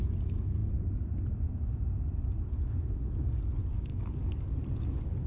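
Steady low rumble of wind buffeting the microphone, with a few faint ticks from a conventional fishing reel as its handle is cranked to bring in line.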